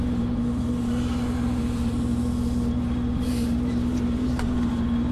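Steady hum of a running workshop machine motor, one constant tone over a low rumble, with a couple of faint clicks near the end.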